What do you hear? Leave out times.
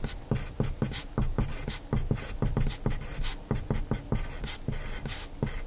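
Wooden graphite pencil writing Japanese characters on copy paper, close-miked: quick scratchy strokes in runs, with a few brief pauses between words.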